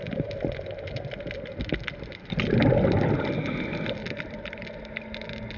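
Muffled underwater sound through a camera housing: a low rush of water and bubble noise that swells about two and a half seconds in, with scattered sharp clicks and a faint steady hum.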